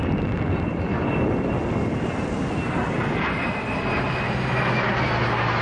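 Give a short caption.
Engines of a mixed formation flying over: a C-130J Hercules turboprop with two F/A-18 Hornet and two AV-8B Harrier jets.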